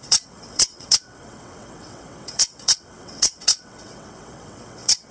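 Out-the-front automatic knife's spring-driven blade snapping out and back: ten sharp clicks in five quick pairs, the two clicks of each pair about a third of a second apart.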